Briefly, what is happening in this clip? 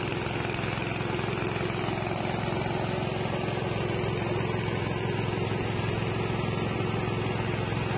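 Carlton rice milling machine running steadily on its small engine while it mills paddy into white rice.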